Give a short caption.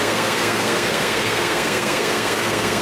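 Steady rush of circulating aquarium water, with a faint low hum underneath.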